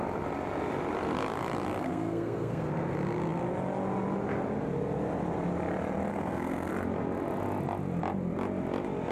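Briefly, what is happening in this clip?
Several 250 cc racing motorcycles revving and accelerating away one after another. Their engine notes overlap and rise in pitch as each one pulls away.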